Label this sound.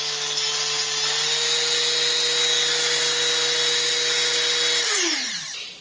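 rotary tool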